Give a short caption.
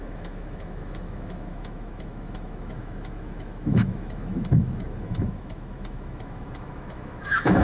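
Car collision.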